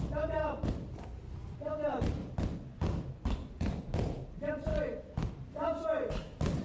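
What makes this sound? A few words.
boxing punches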